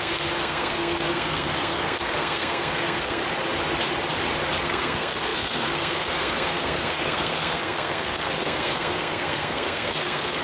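Chewing crispy fried chicken, with faint crunches and mouth clicks here and there over a steady hiss.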